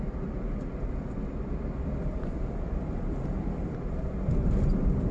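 Steady low road and engine noise inside a moving car's cabin, growing a little louder near the end.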